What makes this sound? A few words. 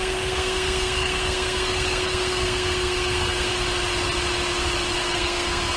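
magnetic drill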